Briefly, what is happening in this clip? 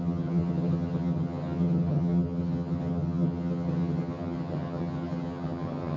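Steady rush of white water pouring over a low river weir.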